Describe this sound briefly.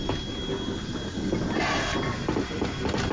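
Narrow-gauge K-36 steam locomotive and tender rolling slowly by at low speed.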